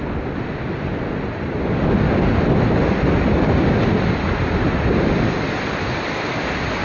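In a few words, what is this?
ocean surf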